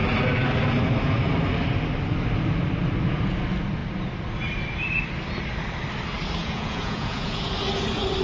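Jet engines of a twin-engine widebody airliner climbing away after takeoff: a steady rumble that slowly fades as the aircraft recedes.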